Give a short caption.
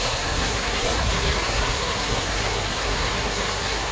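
Storm wind and rain.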